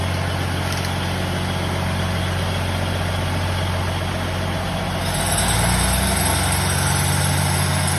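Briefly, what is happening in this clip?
Diesel engines of a DR3100 diesel multiple unit running under load as the train pulls away from the platform, a loud, steady low drone whose pitch shifts up and down a few times.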